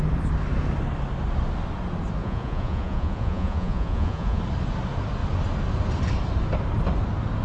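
Steady city road traffic: cars running along the street beside the pavement, an even noise that stays low and constant throughout.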